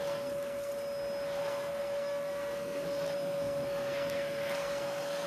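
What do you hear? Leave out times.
Vacuum cleaner running, with a steady motor whine over rushing air as its nozzle is pushed across carpet.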